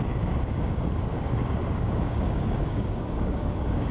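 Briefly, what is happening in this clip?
Motorcycle engine running steadily under way, mixed with heavy wind rush and road noise on a bike-mounted microphone.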